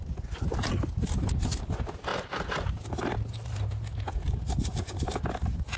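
Scattered light clicks and clinks of a ratchet and T50 Torx bit being fitted and worked on a bolt in a car's engine bay, coming at irregular intervals rather than as a steady ratcheting run.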